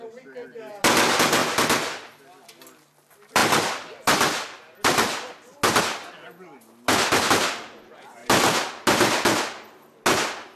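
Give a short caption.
Rifle fire on a shooting-match stage.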